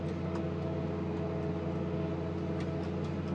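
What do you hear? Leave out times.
New Holland 6090 tractor's six-cylinder diesel engine running steadily under load, pulling a five-furrow plough, heard from inside the cab.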